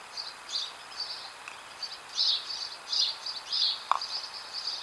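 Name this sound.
birds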